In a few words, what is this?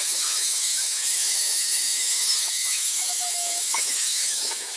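power tool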